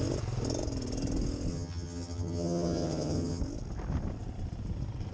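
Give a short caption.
Beta Xtrainer 300 two-stroke dirt bike engine at low revs on a rocky trail.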